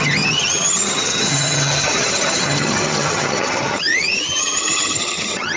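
Electric drive motor and gearbox of a Ducati kids' ride-on motorcycle whining as it spins up: a high whine that rises quickly in pitch and then holds steady, starting over about three and a half seconds in and once more near the end.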